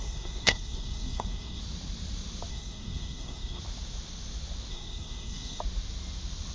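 Wind rumbling on the microphone, with a steady high hiss over it. One sharp click about three-quarters of half a second in, then a few faint ticks.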